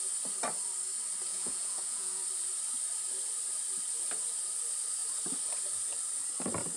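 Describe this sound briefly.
Steady high hiss with a few light knocks and clicks as a plastic water bottle and a measuring cup are handled on a countertop and water is poured.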